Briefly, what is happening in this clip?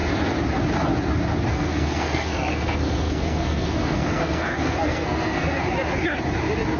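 Steady low drone of a berthed ferry's engines mixed with wind and waves washing over the pier, with people's voices calling out now and then.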